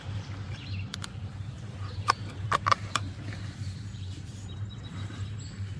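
Fishing rods with spinning reels being handled and set down: a few sharp clicks and knocks, loudest about halfway through, over a steady low rumble.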